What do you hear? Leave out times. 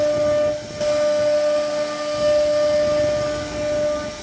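CNC router spindle whining at a steady high pitch while its bit cuts into a wooden panel, with a hiss of cutting and chips underneath. The sound drops out briefly several times and picks up again.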